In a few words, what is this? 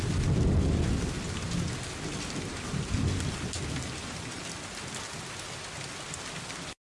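thunderstorm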